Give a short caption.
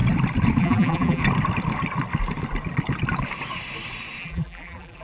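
Scuba diver breathing through a regulator underwater.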